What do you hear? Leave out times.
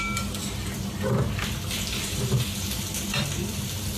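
Metal ladle stirring curry in a stainless steel pot.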